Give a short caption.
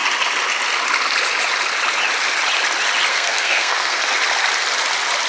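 Small rocky mountain creek running steadily, a constant rush of water over stones.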